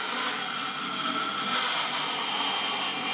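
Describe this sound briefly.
Record Power BS350S 14-inch bandsaw cutting through a wooden board fed by hand along the fence, the blade's rasp over the steady running of the motor.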